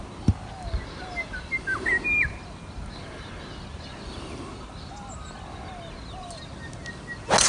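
Birds chirping in the background, then near the end the single sharp crack of a driver striking a golf ball off the tee.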